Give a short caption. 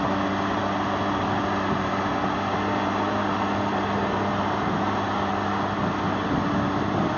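Case 1650M LGP crawler bulldozer working, its diesel engine running steadily under load at a constant note while it pushes heavy wet soil.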